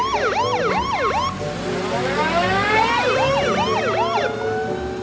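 Police siren yelping in quick rising-and-falling sweeps, about two to three a second. Midway a second, slower siren wail rises over it, then the quick yelping carries on.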